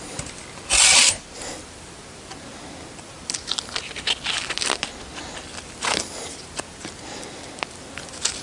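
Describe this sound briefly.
Saw blade cutting into a birch branch: a quick run of rasping strokes.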